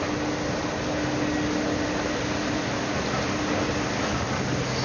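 Escalator running during a ride down: a steady machinery hum with a constant low tone.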